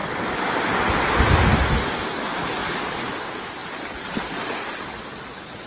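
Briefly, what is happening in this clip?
Small waves breaking and washing up onto a sandy beach.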